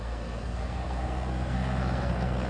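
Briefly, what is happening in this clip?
Toyota Land Cruiser SUV's engine running under load as it ploughs through deep snow.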